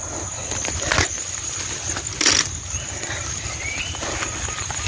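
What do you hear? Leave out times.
Footsteps pushing through dense undergrowth: leaves and stems brushing past.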